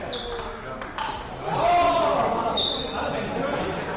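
Table tennis balls striking bats and tables across several rallies, with two short high pings, one near the start and one near the end, echoing in a large hall. A voice calls out loudly about two seconds in, over general voices.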